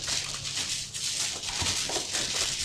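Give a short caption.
A hand rummages in a bag of game dice, rustling the bag while the dice clink together inside it as they are drawn out.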